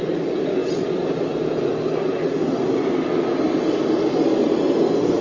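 Radio-controlled model heavy-haulage truck running along the layout, a steady mechanical running sound that grows a little louder near the end as the truck comes close.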